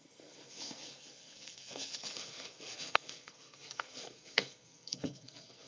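Siamese kitten scrabbling and squirming in the tight gap under a printer stand: irregular rustling and scraping with several sharp taps, the loudest about two and a half seconds in.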